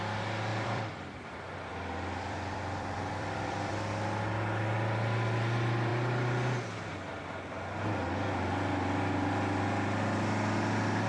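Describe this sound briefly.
Detroit diesel engine of a Kenworth chip truck and trailer pulling hard under load.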